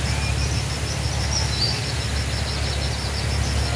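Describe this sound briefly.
Rural outdoor ambience: an insect trilling steadily in a high, fast pulse.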